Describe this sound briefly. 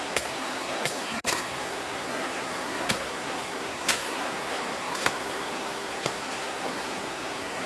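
Steady rush of flowing stream water.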